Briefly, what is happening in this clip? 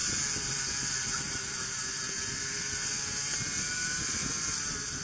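Racing kart engines running hard on track, their pitch rising along the straights and falling off into the corners.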